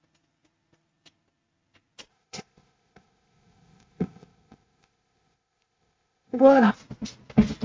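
Mostly quiet room with a few faint light clicks, then a woman's voice speaking briefly near the end.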